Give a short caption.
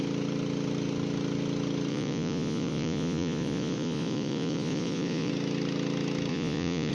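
An engine runs steadily under the hiss of a fire hose jet spraying onto smouldering garbage.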